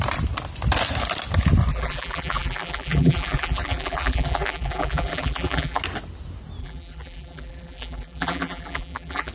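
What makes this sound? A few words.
plastic bottle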